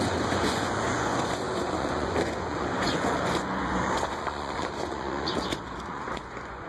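Road traffic going by: the even rush of a passing car's tyres and engine, easing off over the last couple of seconds, with a few short high chirps on top.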